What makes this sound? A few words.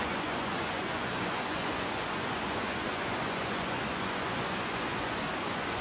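ambient noise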